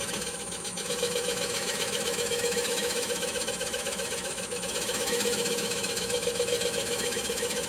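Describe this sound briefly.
Wood lathe running while a gouge cuts the foot of a wooden bowl, a rough scraping cutting noise over the steady hum and high whine of the lathe.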